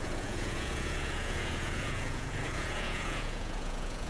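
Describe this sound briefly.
Motorcycle engine running at low speed in heavy traffic beside idling lorries, with wind and road noise on the rider's camera microphone.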